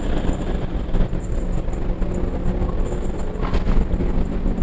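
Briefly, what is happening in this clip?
Dry spice rub shaken from a small pot, pattering faintly onto chicken wing pieces in a stainless steel bowl, with a couple of light taps.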